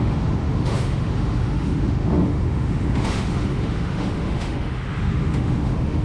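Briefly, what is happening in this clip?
Busy city street traffic: motorbikes and cars running past.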